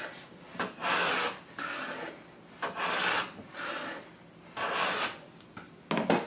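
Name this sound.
hand plane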